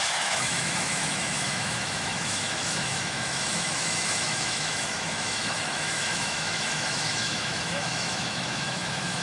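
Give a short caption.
Ja-class steam locomotive 1275 rolling slowly past, with the clatter of its wheels and running gear and a hiss of steam, fading as it moves away.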